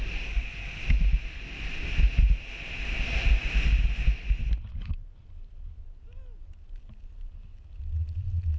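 Skis rushing through deep powder snow, with wind buffeting the camera microphone in a loud, steady rush. It cuts off abruptly about four and a half seconds in to a much quieter stretch of faint snow hiss, scattered clicks and low rumbles.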